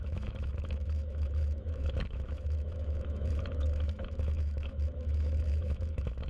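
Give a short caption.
Steady low rumble of wind buffeting the microphone of a camera on a mountain bike's handlebar, with scattered clicks and rattles from the bike jolting over a bumpy dirt track.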